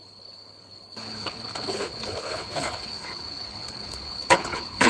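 Stainless-steel Camerons stovetop smoker box being handled: two sharp metal clanks, about half a second apart near the end, as its lid is worked off.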